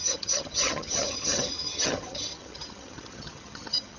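Electric motor and gear drivetrain of a 1:10 scale RC rock crawler whining in a quick series of short throttle bursts as it climbs rocks, quieter after about two and a half seconds. There is a sharp knock about two seconds in.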